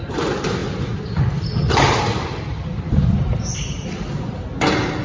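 Squash rally: three sharp strikes of the ball on racket and walls, roughly one and a half to three seconds apart, each ringing around the enclosed court. Short high squeaks of court shoes on the wooden floor come a little past the middle.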